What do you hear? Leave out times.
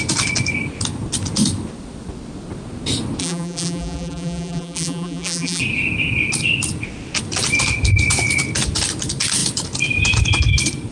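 Typing on a computer keyboard in bursts of rapid key clicks with short pauses between them.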